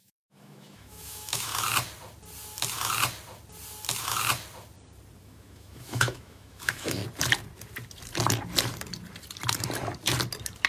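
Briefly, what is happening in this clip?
Hands squeezing and pressing slime.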